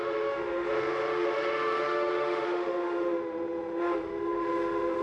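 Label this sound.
steam locomotive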